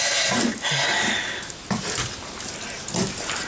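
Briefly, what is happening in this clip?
Two wooden spatulas stirring and scraping chopped onions and margarine in a non-stick frying pan.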